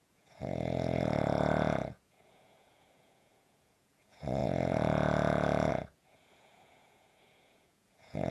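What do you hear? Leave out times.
A person snoring rhythmically.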